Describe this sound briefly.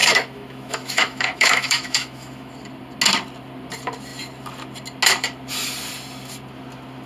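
Wooden pieces being handled and set down on a wooden workbench.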